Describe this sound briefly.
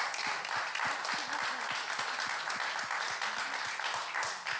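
Audience applauding.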